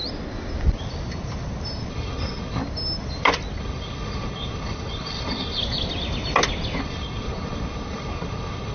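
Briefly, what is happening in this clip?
Chef's knife cutting through zucchini and eggplant and knocking on a wooden cutting board in irregular sharp strokes.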